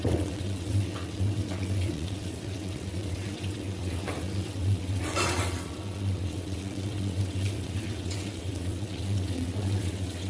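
Butter sizzling steadily in a stainless steel saucepan as crushed red chilli, black pepper and salt are sautéed in it, with a couple of short clicks.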